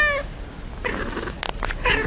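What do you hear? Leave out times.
Cats meowing. A black-and-white kitten gives about five loud, drawn-out meows. After a cut, a brown-and-white cat close to the microphone keeps up a quick run of shorter, quieter meows, each rising and falling in pitch.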